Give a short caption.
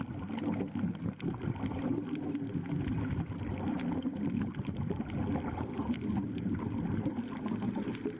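Scuba regulator exhaust bubbles gurgling, heard underwater as a steady, muffled low rumble.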